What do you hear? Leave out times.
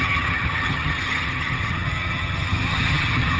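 Ice hockey play in a rink: a steady scraping hiss of skate blades on the ice.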